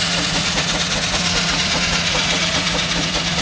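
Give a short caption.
Single-cylinder Fowler steam traction engine working hard under load, belt-driving a circular sawbench as the saw cuts through a large log: a loud, steady mechanical din with a constant low hum underneath.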